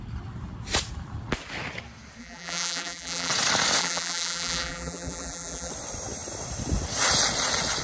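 Fireworks going off: two sharp bangs about half a second apart and a louder one about a second later, then a small ground firework hissing as it throws sparks, flaring up again near the end.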